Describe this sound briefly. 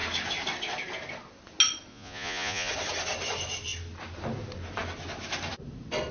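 Pastry brush rubbing over hot, freshly baked gingerbread panels, spreading an egg-white glaze that sets on the warm biscuit. The brushing comes in two stretches of soft scratchy strokes.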